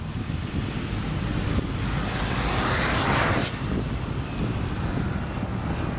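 Wind buffeting the microphone, with a rushing hiss that swells about two seconds in and drops away just before four seconds.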